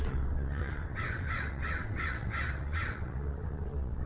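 A bird calling: a quick, evenly spaced run of about six calls, roughly three a second, between about one and three seconds in.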